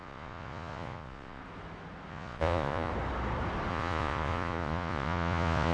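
Demonstration recording of steady complex noise played twice, the same clip each time; about two and a half seconds in it jumps suddenly to the second play, 10 dB louder, which is meant to sound twice as loud.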